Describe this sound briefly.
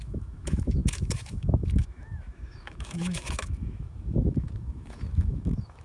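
Footsteps crunching irregularly on rocky desert gravel, over a constant low rumble on the microphone.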